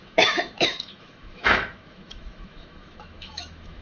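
Three short knocks or clatters, the first two close together and a stronger third about a second later, over a low steady hum.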